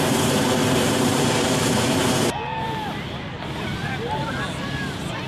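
Hot air balloon propane burner firing in one long blast that cuts off abruptly a little under two and a half seconds in. Crowd chatter follows.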